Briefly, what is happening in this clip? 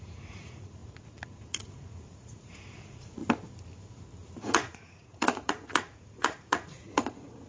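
Small hard balls of a tabletop mini pool table clicking and knocking against each other and the table.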